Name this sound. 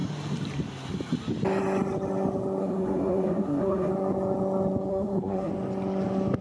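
motorboat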